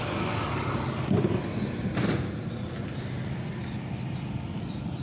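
Small motorcycle engine running steadily while riding, with road noise. A sharp knock about a second in, and a softer one about a second later.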